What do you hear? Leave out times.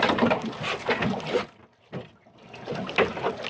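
Water lapping and trickling against a small boat's hull, with irregular splashes and small knocks.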